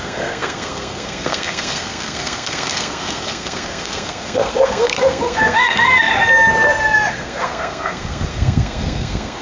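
A rooster crowing once, starting about four and a half seconds in and lasting nearly three seconds, ending in a long held note.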